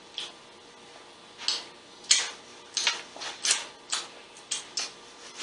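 Close-miked chewing of a mouthful of burger: a string of short, irregular wet smacking sounds, about one or two a second, mixed with the soft rustle of a paper napkin being handled.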